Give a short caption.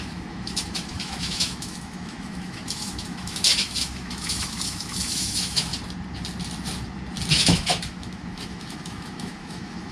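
Seasoning shaken from a shaker bottle over trout on aluminum foil: short hissy shakes.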